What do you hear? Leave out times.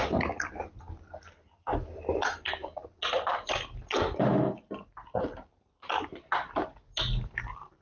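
Close-up mouth sounds of eating pounded yam with ogbono soup: irregular runs of wet chewing and smacking, broken by short silent gaps.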